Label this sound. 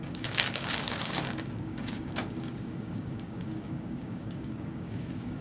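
plastic bag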